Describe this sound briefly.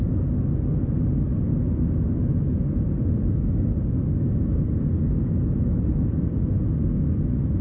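Steady cabin noise inside an Airbus A319, heard from a window seat over the wing during the descent to land: the jet engine and rushing airflow make an even low rumble with a faint steady hum.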